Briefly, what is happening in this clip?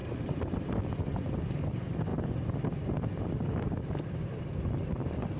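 Wind buffeting the microphone of a moving motorcycle, a steady low rumble, with the motorcycle's engine and road noise underneath.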